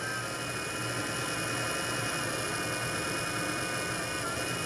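Small 3D-printer cooling fan running with a steady buzzing whine. The buzz comes from its worn brass bushing, which lets the shaft rattle around instead of spinning true.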